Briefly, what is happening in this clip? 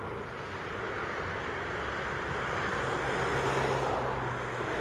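Diesel engines of a Volvo EC360B crawler excavator and a Volvo articulated dump truck working as the excavator digs and loads soil.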